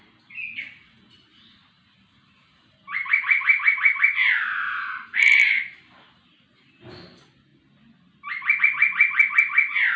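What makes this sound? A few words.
songbird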